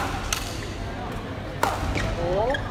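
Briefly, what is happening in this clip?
A badminton rally.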